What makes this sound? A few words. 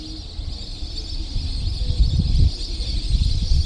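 birds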